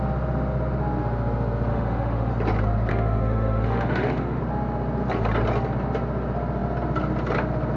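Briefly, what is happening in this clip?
Backhoe loader's diesel engine running under hydraulic load, heard from the operator's seat, its note rising and falling as the boom and bucket are worked. Several short knocks and clanks break in.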